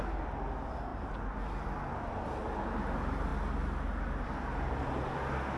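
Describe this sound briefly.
Road traffic on a bridge heard from a moving bicycle: a steady low rumble.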